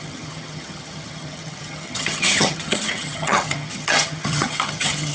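Handling noise: after a quiet couple of seconds, a run of sharp clicks, taps and rustles from objects being moved and picked up on a tabletop, over a faint steady low hum.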